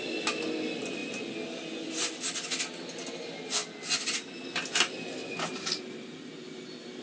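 A run of sharp clicks and knocks, several in a row from about one and a half to five and a half seconds in, as pine boards and a wooden frame are handled, over a steady low hum.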